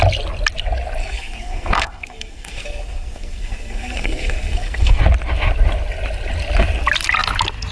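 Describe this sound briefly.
River water sloshing and splashing against a waterproof camera held at the surface, with a constant low rumble of water buffeting the housing, muffled gurgling when the camera dips underwater, and a few sharp knocks.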